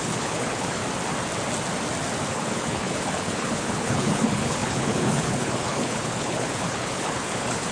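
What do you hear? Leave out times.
Steady rain falling.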